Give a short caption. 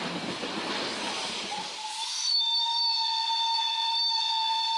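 Steam locomotive 314.303 hissing as steam escapes from around its cylinders.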